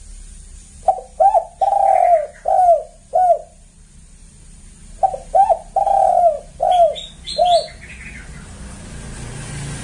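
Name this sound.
dove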